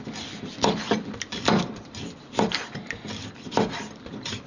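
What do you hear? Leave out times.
Kitchen knife slicing raw sea cucumber on a cutting board.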